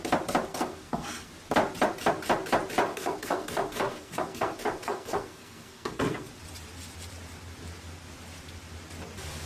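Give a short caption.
A kitchen knife chopping on a cutting board.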